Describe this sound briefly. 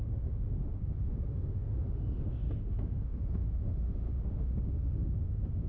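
Wind buffeting the camera microphone over the steady running of a Royal Enfield Interceptor 650's parallel-twin engine at cruising speed, with a constant low rumble of wind and road.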